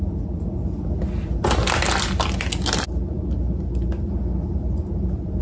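Crinkling of a Reese's peanut butter cup wrapper being opened, a crackly rustle lasting about a second and a half, starting about one and a half seconds in.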